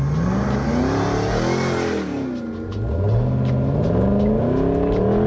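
Supercharged 6.2-litre LT4 V8 accelerating hard, its exhaust note rising in pitch, easing off about two seconds in, then climbing again.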